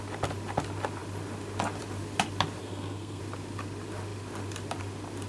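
Light clicks and taps of hard plastic being handled on a Stamparatus stamping platform as a stamp-set case is slid under it and the stamp and paper are set in place, with two sharper clicks a little under two and a half seconds in.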